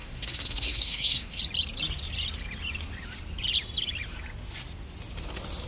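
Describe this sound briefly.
A flock of budgerigars chirping and chattering.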